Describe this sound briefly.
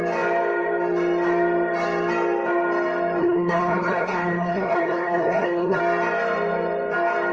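Full peal of four swinging bronze church bells, tuned to D-flat, B-flat, A-flat and F, ringing together in a dense, steady stream of overlapping strokes over a sustained hum. This is the peal rung a quarter of an hour before a service.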